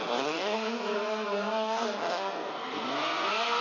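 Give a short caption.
Volkswagen Polo R WRC rally car's 1.6-litre turbocharged four-cylinder engine revving up and down over and over as the car drifts sideways, with tyres squealing on the tarmac.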